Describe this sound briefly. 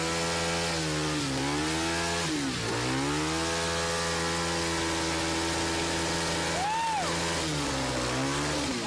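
Sport motorcycle engine held at high revs in a stationary burnout, the rear tyre spinning on asphalt with a steady hiss of tyre noise.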